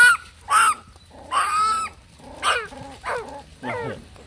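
Puppies whining and yelping: about six short, high-pitched cries, the loudest right at the start.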